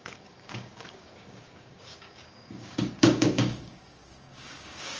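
A few small clicks, then about three seconds in a quick run of five or six loud thumps and knocks, hard objects being handled or set down, followed by a soft rustling hiss.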